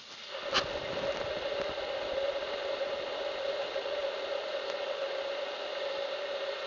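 Steady mechanical hum and hiss that starts abruptly with a click about half a second in, then holds one constant low tone under the hiss.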